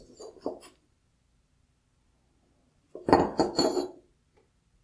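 A finned metal LED heat sink handled on a wooden workbench, clinking and knocking: a short run of light knocks in the first second, then a louder cluster of clatter about three seconds in as it is picked up.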